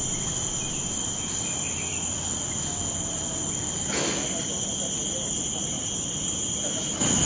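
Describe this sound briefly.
Insects in tropical forest droning steadily in several high-pitched tones.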